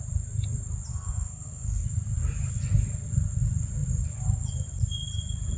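Forest ambience of insects: a steady high buzz with a rapidly pulsing chirp above it, over a low rumble. A short high note sounds about four and a half seconds in.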